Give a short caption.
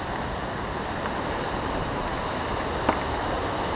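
Steady rush of Sahalie Falls on the McKenzie River, growing gradually louder as it is approached, mixed with wind on the microphone, with a couple of sharp knocks.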